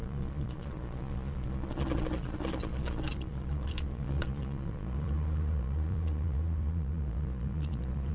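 Semi-truck cab interior while driving: steady diesel engine drone mixed with road noise. About five seconds in, a low steady hum grows stronger, with a few light clicks or rattles before it.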